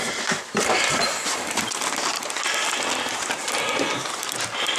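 Handling noise of a handheld camera being turned and carried: rustling with scattered small clicks and knocks, one sharper knock about two seconds in.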